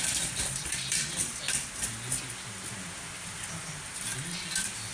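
A few sharp metal clinks and taps from tools and engine parts being handled, loudest about a second in, with another near the end, over a steady low background hum.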